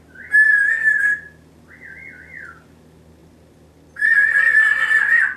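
Timneh African grey parrot whistling: short rising-and-falling whistles in runs of two or three, between two loud, harsh, steady calls about a second and a half long, one about half a second in and one about four seconds in.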